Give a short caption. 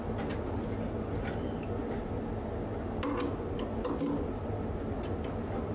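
Chuck key adjusting the jaws of an independent four-jaw lathe chuck while a workpiece is dialled in, giving short metallic clicks and clunks in three small clusters.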